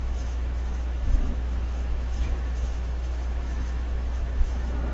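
Low room tone with a steady low electrical hum, and faint scratchy rubbing and light clicks here and there from a computer mouse being moved and clicked on a desk.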